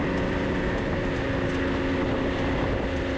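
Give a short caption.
A 4x4's engine running steadily at near-constant revs, a continuous drone over road or drivetrain rumble, its pitch shifting only slightly.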